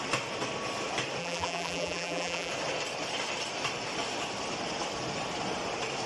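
Steel grinding-ball forging line running: a steady mechanical noise from the rolling machinery and conveyors, with a few faint clicks in the first second or so.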